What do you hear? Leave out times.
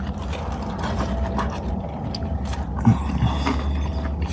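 Close-up chewing and biting of fast food, starting with a chicken nugget: soft wet mouth sounds with small crunches and clicks scattered all through.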